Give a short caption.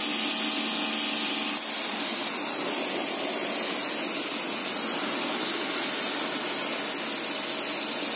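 High-pressure washer running steadily, its water jet hissing as it sprays a radiator core and tiled floor, with a faint steady hum from the pump's motor underneath.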